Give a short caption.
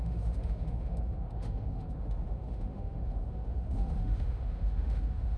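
Steady engine and road noise inside a camper van's cab while it drives along.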